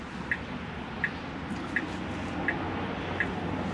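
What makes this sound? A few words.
turn signal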